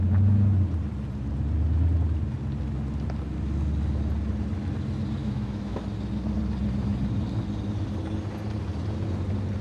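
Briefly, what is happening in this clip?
SUV engine at low revs, crawling slowly over a rocky trail, with a steady low hum.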